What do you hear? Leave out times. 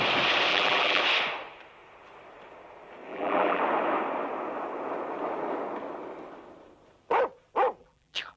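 Shell explosions.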